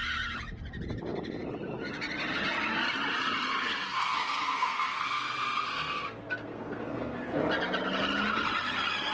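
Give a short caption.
Tires squealing continuously as a lowered pickup truck spins donuts, its engine revving underneath.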